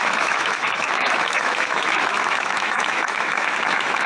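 A large crowd applauding: dense, continuous clapping that stays steady throughout.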